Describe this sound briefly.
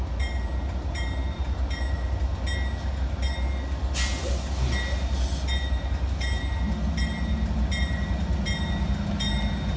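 Amtrak GE P42DC diesel locomotives pulling a passenger train past at speed: a steady deep engine and rail rumble.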